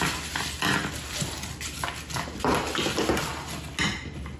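Large metal spoon stirring roasted pumpkin seeds in a baking dish: irregular scrapes and clinks of the spoon against the dish, with the dry seeds rustling.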